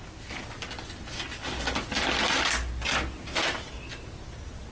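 A folded sheet of paper rustling and crackling as it is opened out and handled. The loudest rustle is about two seconds in, followed by two shorter crinkles.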